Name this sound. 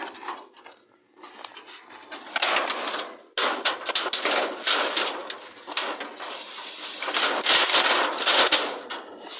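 angle grinder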